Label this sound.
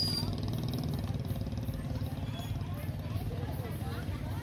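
motorcycle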